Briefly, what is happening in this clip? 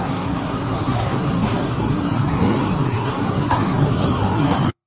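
A few short rustles of hands smoothing adhesive tape and paper on a wooden drawing board, over a steady low background rumble.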